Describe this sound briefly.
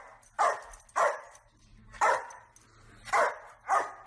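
Dog barking: about nine sharp barks in quick succession.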